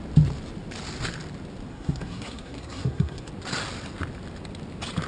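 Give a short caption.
Footsteps on a wooden boardwalk strewn with dry leaves: dull thuds of footfalls on the boards at a walking pace, with brief scuffs of leaves underfoot.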